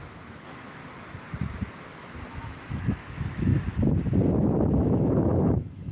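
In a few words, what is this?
wind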